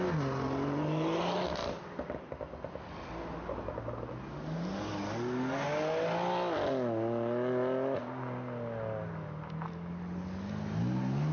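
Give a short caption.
A run of BMW M cars with turbocharged straight-six engines accelerating away and passing, each engine note climbing in pitch and dropping back at gear changes, in several short clips cut one after another.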